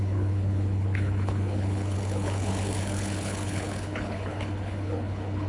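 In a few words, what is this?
bicycle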